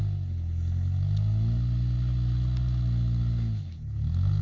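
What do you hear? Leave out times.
Engine of a small 4x4 revving up and down in repeated swells as it crawls over rocks on a steep off-road track.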